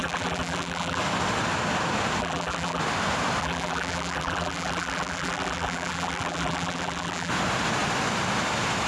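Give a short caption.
Surf breaking and washing up a sandy beach: a steady rushing that swells and eases slowly, with wind buffeting the microphone.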